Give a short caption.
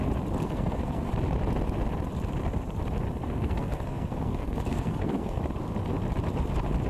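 Wind buffeting the microphone of a camera on a mountain bike riding fast downhill, over the low, steady rumble of knobby tyres on a dirt trail.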